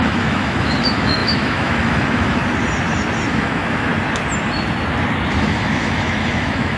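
Steady low rumble of a distant approaching freight train, an HŽ Cargo series 1141 electric locomotive hauling open wagons. A few faint short bird chirps over it.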